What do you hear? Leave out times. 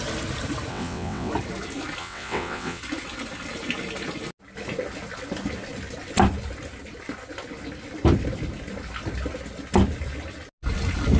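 Water running, broken by several sharp knocks.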